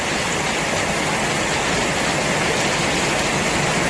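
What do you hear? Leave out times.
Steady rain falling on puddled ground and garden foliage, an even hiss with no breaks.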